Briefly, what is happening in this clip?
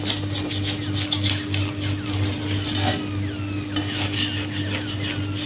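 Thin regag bread crackling as it cooks on a hot metal griddle, with a spatula scraping and lifting its edge: a dense run of small irregular clicks and crackles over a steady low hum.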